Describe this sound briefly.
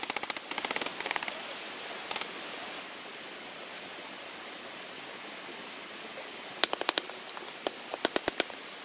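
Sharp clicks and cracks from hand work on bamboo.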